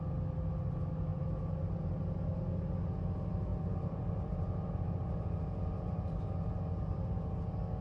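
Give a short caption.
Cabin sound of a 2010 New Flyer DE40LFA diesel-electric hybrid bus (Cummins ISL engine, Allison EP40 hybrid drive) moving at speed.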